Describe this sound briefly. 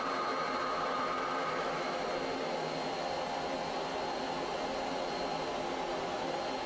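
Vacuum cleaner running steadily, an even whooshing whine with a thin high tone over it, sucking air through its hose.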